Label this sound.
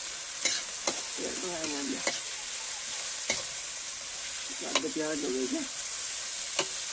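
frying onions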